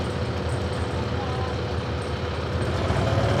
Soundscapes > Other
Hand-fed wood chipper start-up and chipping
Crew from Malamute Tree Services starts up a Bandit Intimidator 12XP hand-fed towable wood chipper and begins to feed it branches from a May tree at a residence in the Riverdale neighbourhood of Whitehorse, Yukon. The sound of a nail gun a block away is audible during the start-up. Chipper sound fades out at end. Recorded on handheld Zoom H2n in stereo on August 26, 2025.